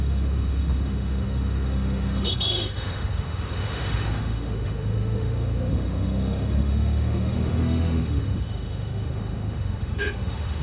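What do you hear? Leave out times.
Road traffic.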